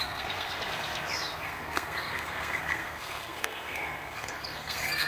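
A small songbird singing over a steady outdoor background hiss. Its phrase, a rapid trill followed by a few short chirping notes, comes just after the start and again near the end.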